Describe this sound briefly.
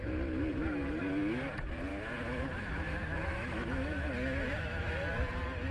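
1985 Honda CR250R single-cylinder two-stroke motocross engine racing, revving up and dropping back again and again as the throttle opens and closes and the gears change, over a steady low rumble.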